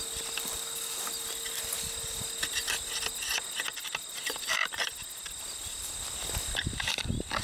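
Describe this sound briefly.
A garden fork digging in soil among potato vines.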